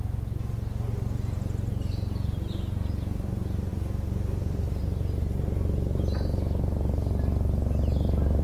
Rue Leconte De Lisle, Réunion - 20180205 0953-1003
20180205_0953-1003 CILAOS concert d'hélicoptère, 6mn30 après le début voici le son de l'hélicoptère "le plus silencieux du monde"!!!
Ces hélicoptères ont du être modifié: ils font bien plus de bruit que devraient faire des EC130B4 normaux, ou bien les pilotes conduisent comme des manches: c'est une énorme nuisance ici bas qui met en danger la flore et la faune.